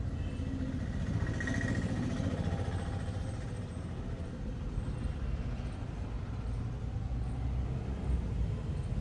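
Steady low rumble of a running vehicle engine.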